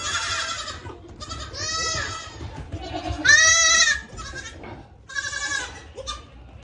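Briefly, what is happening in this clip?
Many goats bleating at once, one call after another.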